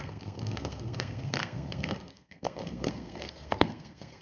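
A large cardboard box being opened by hand, with the cardboard flap scraping and rustling and several sharp clicks and taps.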